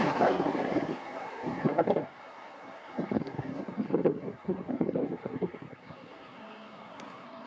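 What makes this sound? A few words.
train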